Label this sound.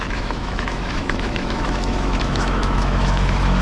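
car engine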